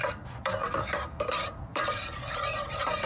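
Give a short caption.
A spoon stirring curry into sizzling butter in a pot.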